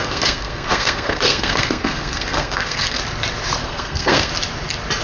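Hands handling a stack of trading cards on a table: light, irregular clicks and rustles of card edges and sleeves, with a few sharper taps.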